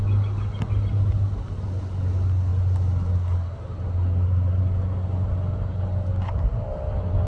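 Steady low engine hum that drops slightly in pitch about halfway through, with a faint higher whine joining near the end.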